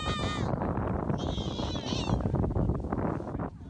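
Wind buffeting the microphone, with a child's high, wavering squeal in the first half-second and a shorter high cry about halfway through, as children slide down a sand dune on sandboards.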